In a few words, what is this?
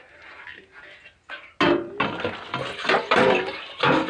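pouring liquid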